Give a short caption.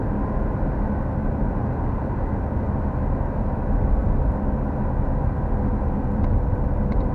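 Road and engine noise inside a moving car, picked up by a dashcam: a steady low rumble with a faint steady hum running through it.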